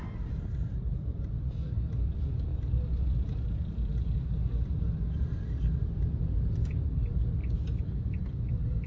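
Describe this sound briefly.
Steady low rumble of engine and road noise inside a moving vehicle's cabin.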